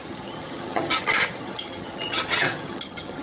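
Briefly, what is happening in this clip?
Metal hand tools working nails out of EPAL pallet boards: irregular metallic clinks and taps of a steel bar or punch struck on the nails and wood, with knocks and scrapes as wooden blocks are moved.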